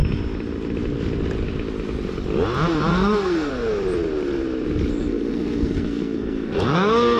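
A small engine revving up and easing back down, three times: about two and a half seconds in, again about seven seconds in, and once more at the very end, over a low steady engine hum.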